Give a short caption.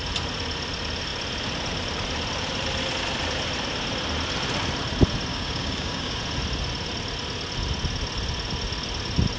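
Engine running and road noise from a vehicle travelling along a road.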